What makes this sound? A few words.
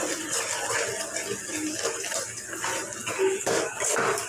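spatula stirring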